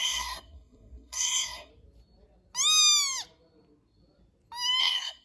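Young kitten meowing five times in a row, each meow a short high-pitched call that rises and then falls.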